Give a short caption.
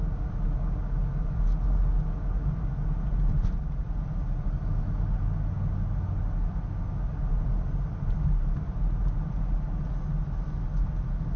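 1996 Mercedes-Benz S420, with its 4.2-litre V8, driving at a steady cruise, heard from inside the cabin: a steady low engine and road rumble.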